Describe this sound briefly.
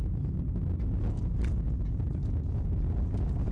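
Car interior road and engine noise while driving.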